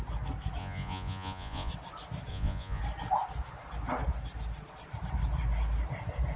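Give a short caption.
Wax crayon scribbling on paper, rubbed back and forth in rapid, even strokes to fill in a colouring-book picture. It is faint.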